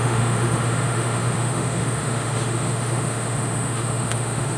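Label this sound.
vehicle engine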